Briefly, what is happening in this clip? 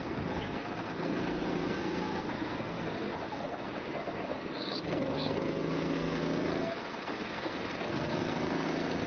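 Racing kart's small engine running hard under the driver, its pitch climbing on each straight and falling back into the corners, several times over.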